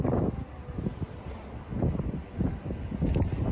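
Gusty wind buffeting the microphone, over the rush of a rough storm sea breaking on the shore.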